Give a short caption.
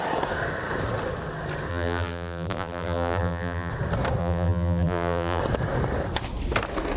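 Skateboard wheels rolling over concrete with a steady rumble, broken now and then by sharp clacks of the board.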